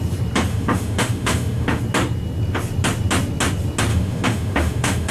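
Chalk tapping against a blackboard as an equation is written: a run of sharp, irregular taps, about three a second.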